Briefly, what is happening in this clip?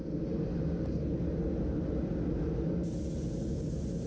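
Propane forge burner running with a steady low roar, the upper hiss shifting in tone a couple of times.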